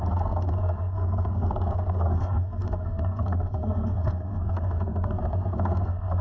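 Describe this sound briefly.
Mountain bike rolling and rattling over a loose, rocky gravel track, with a steady low wind rumble on the bike-mounted camera's microphone.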